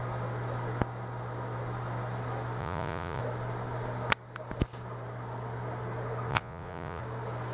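Ceiling-mounted bathroom exhaust fan running: a steady low hum with an even rush of air. A few sharp clicks break in, one about a second in, a small cluster about halfway, and one about two-thirds through.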